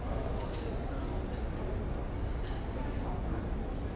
Sao Paulo, Frei Caneca Shopping Centre, cafe